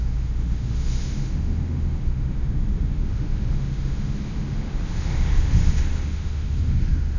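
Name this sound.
car interior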